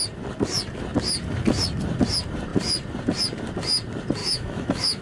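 Foot-operated bellows pump being worked in a steady rhythm, about two strokes a second, each stroke giving a short high-pitched rush of air as it inflates an inflatable kayak.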